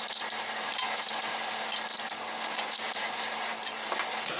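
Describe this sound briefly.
Small clicks and taps of hands working at a motorcycle wheel's tyre valve.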